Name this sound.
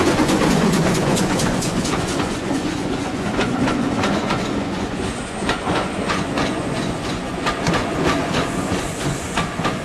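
steam locomotive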